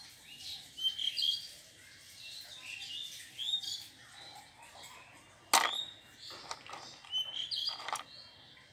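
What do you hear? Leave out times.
Small birds chirping over and over in short calls.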